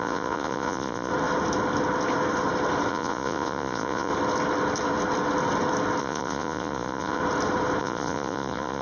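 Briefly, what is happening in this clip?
Steady mechanical hum, unchanging throughout, with several held tones over a noisy wash, like a motor or fan running.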